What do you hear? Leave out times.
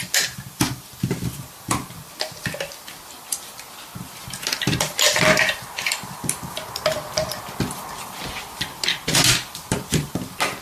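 Hard plastic legs and frame of a pet bowl stand being handled and fitted together: irregular clicks and knocks.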